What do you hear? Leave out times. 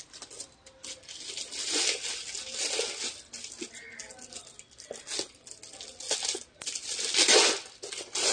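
Crinkled gold metallic foil gift wrap crinkling and tearing as it is pulled off a cardboard box, an irregular crackle with a few louder, sharp rips.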